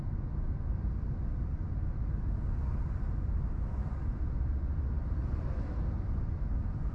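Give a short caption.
Renault T480 truck cab at cruising speed: steady diesel engine drone and tyre and road rumble inside the cab, with a few faint swells as oncoming vehicles pass.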